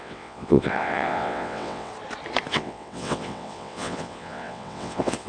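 Footsteps and rustling in thin snow, with a few sharp clicks and faint mutters in between.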